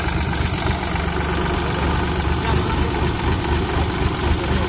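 Small tractor's diesel engine running steadily.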